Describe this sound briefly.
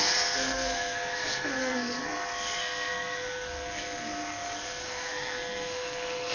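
Corded electric hair clippers running with a steady buzz as they cut a man's hair.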